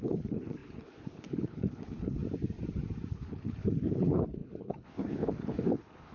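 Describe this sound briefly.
Wind buffeting the camera microphone: a loud, low rumble that rises and falls in irregular gusts.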